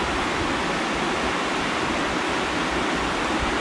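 Steady, even hiss of background noise with no distinct events in it.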